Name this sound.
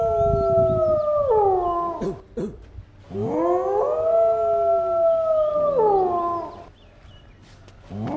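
howl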